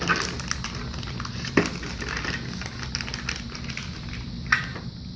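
Clear plastic bag packaging crinkling and rustling in a child's hands as toy pieces are unwrapped, with two sharper knocks, about two seconds in and near the end.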